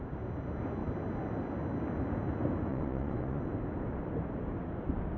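Wind buffeting the microphone: a steady, rough low rumble.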